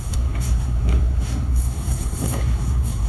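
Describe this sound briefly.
Hands working a tabletop letterpress: rubbing and scraping with scattered light clicks and a couple of louder knocks, over a steady low hum.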